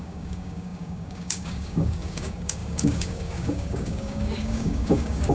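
Interior of a Yutong E10 electric bus on the move: a steady low road rumble with a faint motor whine that rises slowly in the second half, as it does when the bus pulls away. A click and several short creaks and knocks from the bus interior sound over it.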